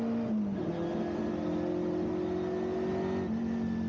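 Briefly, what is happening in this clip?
Ford Anglia 1200 race car's four-cylinder engine running hard at racing speed.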